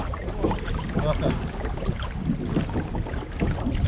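Water splashing and lapping against a kayak hull at sea, irregular and choppy, over a low steady rumble of wind on the microphone.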